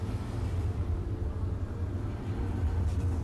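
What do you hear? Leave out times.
Added background ambience of a vehicle running: a steady low rumble.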